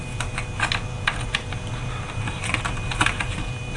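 Scattered light clicks and taps at uneven spacing from hands handling a plastic soundbar and its power cord, with one louder tap near the end.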